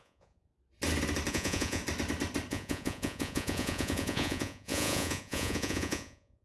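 Air-over-hydraulic pump on a 10-ton benchtop hydraulic press running with a rapid, loud mechanical chatter, driving the ram down to push a forming die through a steel panel. It chatters steadily for about three and a half seconds, pauses briefly, then runs again in shorter spurts.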